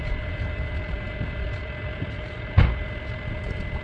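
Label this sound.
machine hum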